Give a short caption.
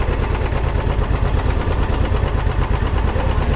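Royal Enfield Classic 350 BS6 single-cylinder air-cooled engine idling steadily with a regular pulsing beat, just after starting, with its cylinder-head cover off and the rockers and valve gear exposed. The engine has a harsh running noise that the mechanic puts down partly to a worn valve guide.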